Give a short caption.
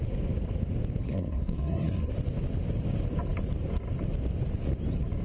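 Wind rushing over a microphone mounted on a hang glider in flight: a loud, steady, low rumble of airflow.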